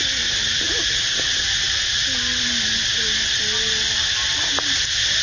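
Outdoor ambience: a steady high hiss, with faint low hooting calls several times, some held level and some sweeping briefly upward.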